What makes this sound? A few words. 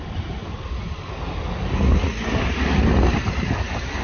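car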